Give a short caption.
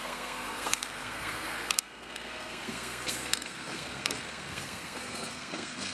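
Outdoor roadside noise, traffic-like, with a steady low hum and scattered sharp clicks and knocks. The background changes abruptly a few times.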